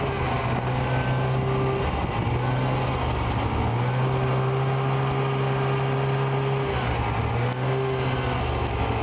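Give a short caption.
Snowmobile engine running steadily under way, heard from the rider's seat, its note rising and dipping a little a few times.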